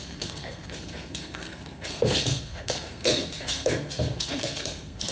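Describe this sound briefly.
Poodle puppy jumping and snapping at a hand-held carrot: an irregular run of quick clicks and taps from its teeth on the carrot and its claws on a wooden floor.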